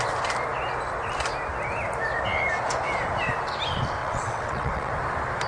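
Small birds chirping in short, quick calls over a steady outdoor hiss; the calls come mostly in the first few seconds.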